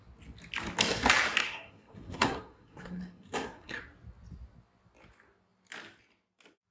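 Plastic toy construction vehicles knocking and clattering against each other and their cardboard box as they are handled and lifted out. A run of sharp knocks and scrapes, dying away in the second half.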